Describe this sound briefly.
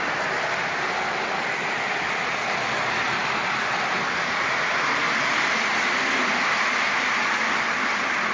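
Lionel O-gauge model trains, among them an MPC-era Pennsylvania GG1 electric locomotive pulling passenger cars, running on three-rail track with a steady rolling rumble of wheels and motors.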